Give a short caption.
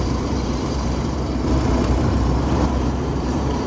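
Compact excavator's diesel engine running steadily while the boom and bucket with thumb are worked.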